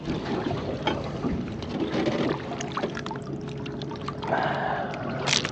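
Seawater trickling and splashing as a cuttlefish is landed on the boat, with small knocks. About four and a half seconds in comes a louder splashy gush, ending in a sharp hit: the cuttlefish squirting water and ink.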